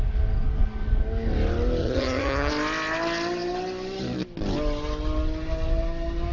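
Lamborghini Aventador's 6.5-litre V12 through a full Capristo exhaust, accelerating hard: the pitch rises steadily, breaks briefly for an upshift about four and a half seconds in, then climbs again in the next gear.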